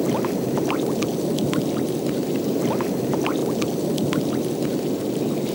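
Underwater ambience: a steady low watery rumble with small bubbling blips, several a second.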